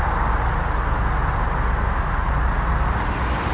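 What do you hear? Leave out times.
Steady outdoor background noise with a low rumble and hiss.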